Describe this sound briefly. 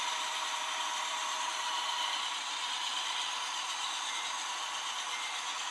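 Model coal train of empty CNW hoppers rolling along the layout track, a steady mechanical rattle of wheels and cars.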